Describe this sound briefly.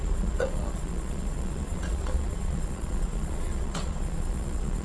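Steady low hiss and hum from a pot of water at the boil on a gas stove.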